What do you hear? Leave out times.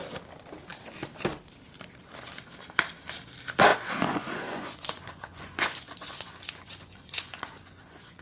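Hands tearing open a cardboard biscuit box and crinkling a foil wrapper: sharp rips and paper-card handling clicks.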